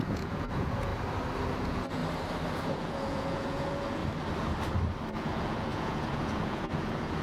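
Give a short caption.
City bus engine and road noise heard from inside the bus as it drives, a steady hum with engine tones.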